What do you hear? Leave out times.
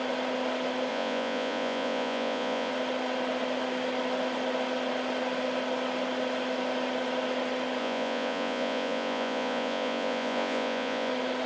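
Hakko soldering smoke absorber's fan running steadily: an even whirring hiss over a constant low hum.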